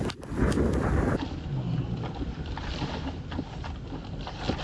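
Strong wind buffeting the microphone with a low rumble. About one and a half seconds in it turns quieter and more muffled, as heard from inside a vehicle, with scattered light taps of rain on the windshield glass.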